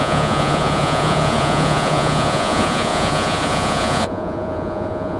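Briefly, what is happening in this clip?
Tractor engines running as tractors haul tipping trailers, heard across several shots that cut abruptly from one to the next. Some stretches carry a steady high whine.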